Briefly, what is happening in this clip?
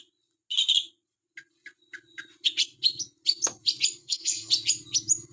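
Caged long-tailed shrike singing hard.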